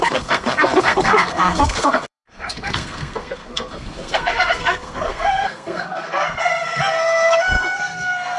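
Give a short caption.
A flock of chickens, hens and roosters, clucking and squawking, many short calls overlapping, some sliding in pitch.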